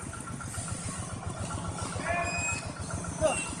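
An engine running steadily with a rapid low pulse.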